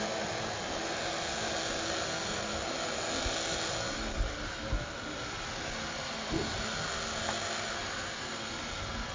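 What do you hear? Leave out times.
Countertop blender running on high, puréeing cooked corn kernels in a little liquid, with no lid on the jar.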